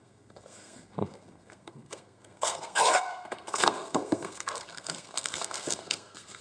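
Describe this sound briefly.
Plastic shrink-wrap being picked at and peeled off a trading-card box, crinkling and tearing.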